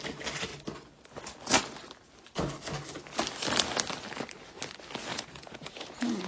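Plastic bag crinkling and rustling as it is squeezed and its taped wrapping picked at, in irregular crackles with a couple of sharper, louder ones around one and a half seconds in.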